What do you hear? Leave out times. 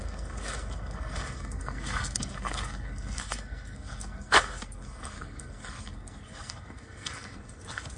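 Footsteps on gravel as someone walks steadily, over a low steady rumble. One sharper click stands out late on.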